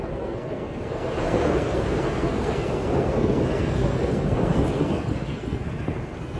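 Steady road traffic noise heard from a moving vehicle, with wind rushing over the microphone.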